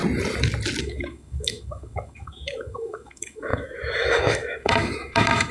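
Chewing and wet squishing of rice mixed by hand, then thick lentil dal poured from a glass bowl onto the rice. Near the end, three sharp clinks of the glass bowl.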